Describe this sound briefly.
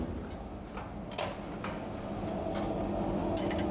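A few sharp metal knocks and clunks from handling at a CNC milling machine while its vise is locked down.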